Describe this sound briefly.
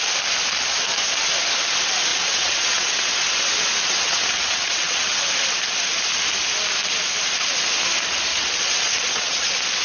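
Maltese ground-firework wheel spinning, its rows of burning gerbs giving a steady, loud rushing hiss.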